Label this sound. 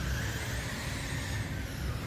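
RC car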